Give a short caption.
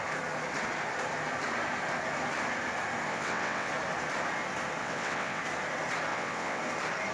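Duplex paper roll-to-sheet cutting machine running.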